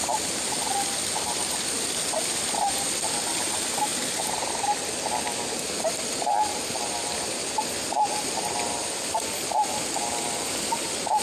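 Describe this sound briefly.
Frogs calling: short croaks repeated at uneven intervals, some as quick pulsed rattles.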